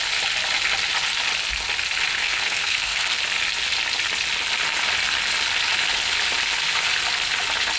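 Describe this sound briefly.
Chicken pieces frying in hot oil in a pan, a steady sizzle with fine crackling; the chicken is already cooked through and browned.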